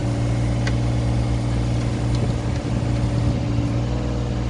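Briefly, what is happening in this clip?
Takeuchi TB216 mini excavator's diesel engine running at idle.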